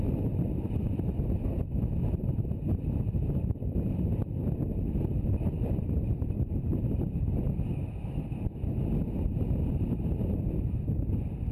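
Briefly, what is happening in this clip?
Wind buffeting the microphone of a moving bicycle rider: a loud, steady rumble.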